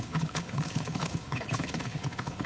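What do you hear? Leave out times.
Quail pecking at grain scattered on a cardboard sheet: a rapid, irregular patter of small taps.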